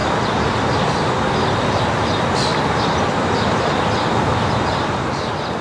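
Outdoor ambience: a steady hiss of background noise with small birds chirping repeatedly. About five and a half seconds in, it switches abruptly to louder indoor hubbub.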